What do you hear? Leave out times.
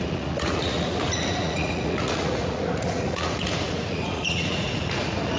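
Badminton rally.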